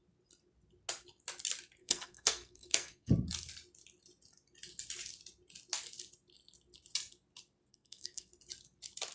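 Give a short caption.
Wax paper crinkling and crackling in short, irregular bursts as it is handled and wrapped over a small flashlight's head.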